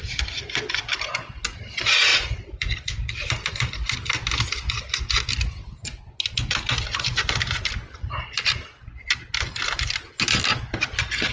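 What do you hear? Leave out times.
Irregular clicks and taps, with some light scraping, of a laptop heatsink and motherboard being handled on a tabletop as the heatsink is worked loose and lifted off by its heat pipe.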